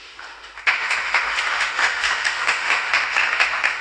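Audience applauding, the clapping starting about a second in and beginning to die away near the end.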